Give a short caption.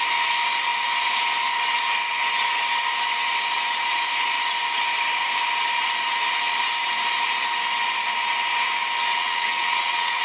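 CNC router spindle running steadily while it cuts framing ribs out of baltic birch plywood: a loud, even high-pitched whine over a hiss of cutting.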